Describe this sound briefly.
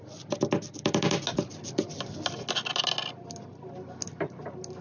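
Kitchen scissors and a multi-blade scissor chopper at work on food.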